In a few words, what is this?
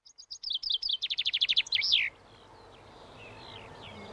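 bird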